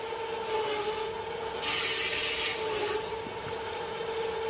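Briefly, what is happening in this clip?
Toilet-paper log saw machine running with a steady hum.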